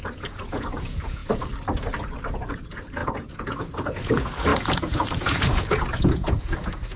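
Wind buffeting the microphone aboard a small aluminum fishing boat, with scattered small knocks and rustles from gear being handled in the boat.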